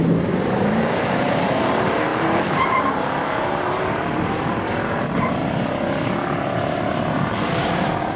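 A 1969 Shelby GT500's 428 Super Cobra Jet V8 at full throttle in a drag-strip launch, its note climbing through the gears of the four-speed manual.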